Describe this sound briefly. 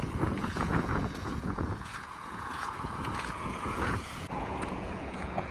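Wind buffeting the microphone, with car traffic passing on the road.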